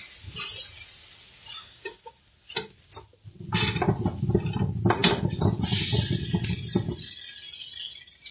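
Spatula clinking and scraping against a non-stick wok while stirring curry powder into fried onions and tomatoes: scattered taps at first, then about three seconds of steady scraping from a little before the middle.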